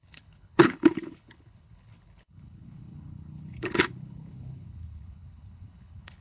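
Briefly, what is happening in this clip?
Small Thai eggplants being snapped off the plant and dropped into a plastic bucket: scattered sharp snaps and hollow knocks.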